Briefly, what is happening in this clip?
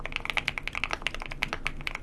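Typing on a Wind Studio Wind X98 keyboard with JWK Hoshizora linear switches, lubed with Krytox 205/105 and filmed.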